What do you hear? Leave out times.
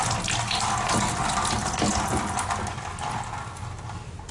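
Kitchen tap running into a stainless steel sink, the water splashing over hands rubbing a lemon and ginger root as they are rinsed.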